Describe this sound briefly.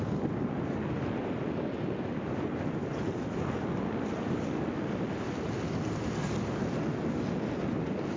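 Steady wind rumble on the microphone over a boat's engine running and water rushing along the hull, with a few faint clicks.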